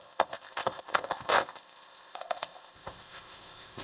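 Wooden kitchen countertop being lowered and set down onto a cabinet base: a string of light knocks and clunks of wood on wood, the loudest about one and a half seconds in, then quiet.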